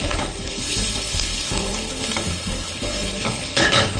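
Chopped onions and garlic sizzling in an enameled cast-iron pot as they are stirred with a silicone spatula, with light scraping clicks. Two sharp knocks come near the end.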